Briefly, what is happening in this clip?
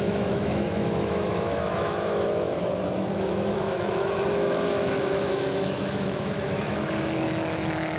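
Several Chevette race cars' four-cylinder engines running hard together, their overlapping engine notes rising and falling as the cars accelerate down the straights and lift for the turns.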